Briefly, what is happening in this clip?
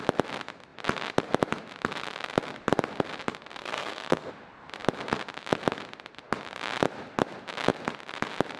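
The fireworks battery "Den store pagode" firing: a rapid run of sharp launch and burst reports over a steady crackling hiss.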